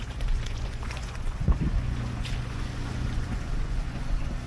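Jeep Gladiator Rubicon's engine running at low revs as it crawls through a shallow creek and climbs the bank, its tyres splashing through the water. There are a couple of short knocks or splashes near the middle.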